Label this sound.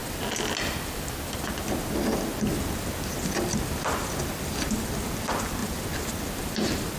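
hand drill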